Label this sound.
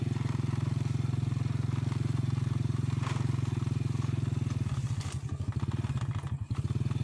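motorcycle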